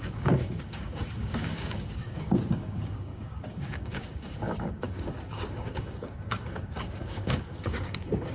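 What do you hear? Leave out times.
Old foam engine sound-insulation pad being peeled and torn off its sticky adhesive by gloved hands: quiet, irregular crackles, rustles and small scrapes, over a faint steady low hum.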